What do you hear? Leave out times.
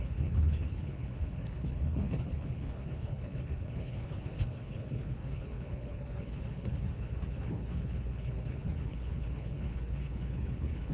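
Shinkansen bullet train running, heard inside the passenger car as a steady low rumble, with scattered faint clicks.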